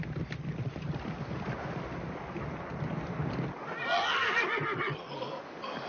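A horse whinnies loudly about three and a half seconds in, a wavering, high cry over a steady rumbling noise. Fainter neighing follows near the end.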